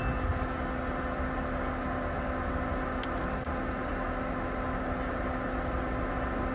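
Portable compressor car fridge running with a steady hum, and two short clicks about half a second apart a little past two and a half seconds in.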